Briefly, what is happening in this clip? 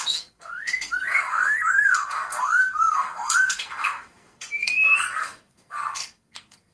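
White-rumped shama singing: a long run of varied whistled phrases with looping, rising and falling notes, mixed with sharp clicks and harsh notes, broken by a couple of brief pauses.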